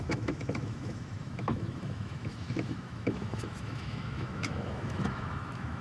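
Socket wrench with an extension backing a screw out of the actuator motor on a plastic heater box: scattered light clicks and taps of the tool and parts, with three sharper clicks about one and a half, three and four and a half seconds in.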